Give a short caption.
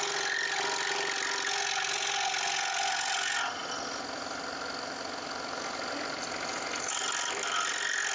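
Scroll saw running, its reciprocating blade cutting through a thin wooden board.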